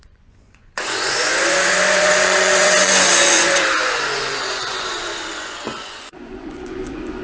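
Angle grinder starting suddenly and cutting steel profile bar, its motor pitch slowly sinking as it works. It stops abruptly about six seconds in, leaving a quieter low hum.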